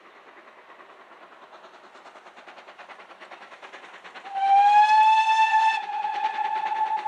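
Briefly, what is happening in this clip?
Steam locomotive approaching and passing.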